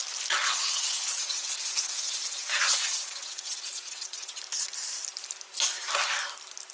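Onion-and-mushroom gravy simmering and sizzling in a skillet while a spatula stirs and scrapes through it and the beef patties, in about three swishing strokes. A sharp knock comes about five and a half seconds in.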